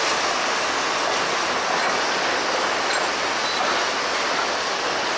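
Train running on the rails: a steady rolling noise of wheels and cars, with a few faint clicks and squeaks.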